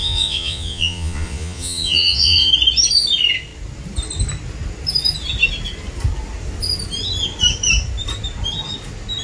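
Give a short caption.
A group of babblers calling.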